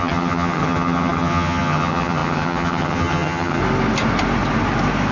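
A 1987 Ford C-Series garbage truck's engine running steadily as the truck moves slowly, heard from inside the cab, with a few light clicks.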